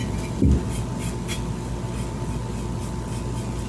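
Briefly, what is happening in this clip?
Paintbrush bristles scratching faintly as white acrylic paint is brushed onto a ceramic cottage.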